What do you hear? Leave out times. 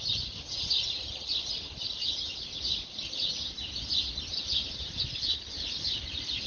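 A continuous high-pitched chirping chorus, pulsing rapidly and evenly.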